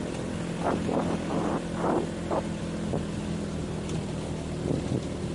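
A 4x4 pickup truck's engine running steadily as it drives along a sandy track, with several short knocks and rattles about a half to two and a half seconds in and again near the end.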